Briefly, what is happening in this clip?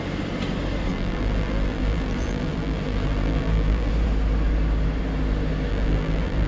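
Jeep Wrangler JL driving slowly over a dirt trail: a steady low engine sound whose pitch rises and falls several times as the throttle changes.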